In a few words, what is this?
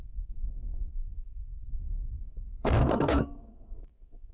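shotgun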